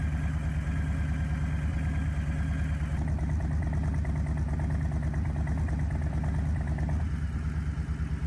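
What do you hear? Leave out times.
Harley-Davidson Street Bob's V-twin engine idling steadily, a loud, even, rapid pulse.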